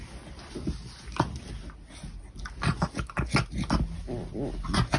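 Beagle making pig-like grunting noises as it squirms on its back, unable to get comfortable: a short whining groan at the start, then a run of quick grunts in the second half.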